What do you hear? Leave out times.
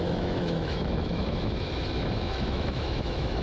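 Honda CT125's single-cylinder four-stroke engine running steadily under way on a dirt track, with an even rush of riding noise over the engine note.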